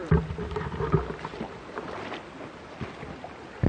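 Handling knocks on a hand-held 360 camera: one sharp knock about a third of a second in, a few softer taps, and another sharp knock near the end as a thumb comes over the lens. A short falling pitched sound trails off at the very start.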